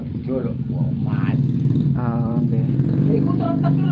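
A man talking, over the steady low hum of a motorcycle engine idling.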